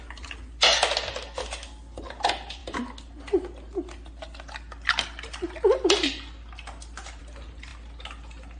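Siberian husky lapping water from a bowl: a quick run of wet laps and small splashes, with a few short squeaky sounds mixed in.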